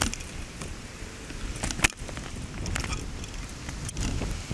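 Low handling and wind noise on the microphone of a rifle-mounted camera as it swings about, with a few sharp clicks or cracks, the loudest about two seconds in.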